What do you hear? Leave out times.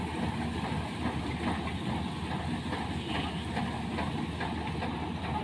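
Combine harvester running as it works a sunflower field: a steady diesel engine and threshing-machinery drone, with a constant clatter of short rattles and clicks from the header and reel gathering the dry crop.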